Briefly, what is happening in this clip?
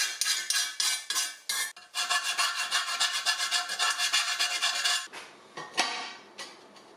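Hand work on a steel box on a metal workbench.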